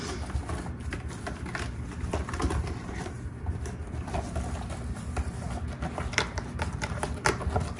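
Kittens' claws scratching and scuffling on a corrugated cardboard scratcher as they wrestle. It is faint and irregular, made of scratchy ticks, with two sharper ones about two-thirds of the way through.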